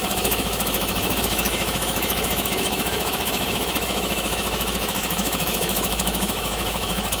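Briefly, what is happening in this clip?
Small outboard motor running steadily.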